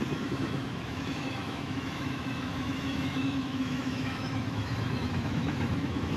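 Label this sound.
train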